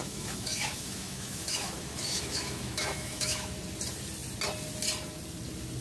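Spatula scraping and clinking against a wok as fried chicken pieces with onion and chillies are stirred, in repeated strokes about every half second or so, over a steady sizzle of frying.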